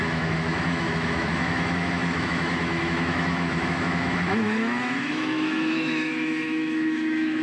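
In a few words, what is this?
snowmobile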